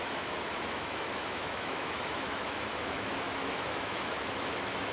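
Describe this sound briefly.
Steady loud rush of water along a moving boat's hull mixed with wind on the microphone, over a low hum.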